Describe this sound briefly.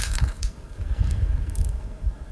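Plastic wrapping on a charcoal dehumidifier box crinkling as the box is handled, in three bursts.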